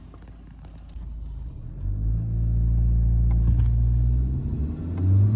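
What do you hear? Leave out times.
Mahindra Scorpio N's engine heard from inside its cabin, accelerating hard from a standing drag-race launch with traction control off.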